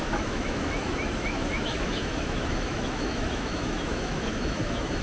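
Outdoor rainforest ambience: a steady background hiss with small birds chirping, a quick run of short chirps about half a second in and scattered higher chirps after it.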